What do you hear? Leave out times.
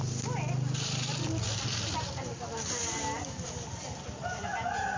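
Market-stall ambience.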